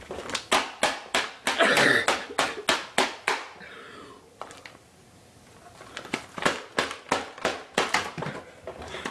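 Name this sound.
taps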